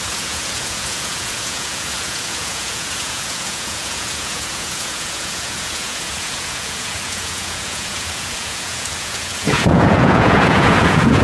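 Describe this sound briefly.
Steady heavy rain, an even hiss.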